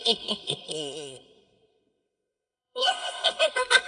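High-pitched laughter in quick, rhythmic bursts that fades out about one and a half seconds in, then after a short silence starts again about three seconds in.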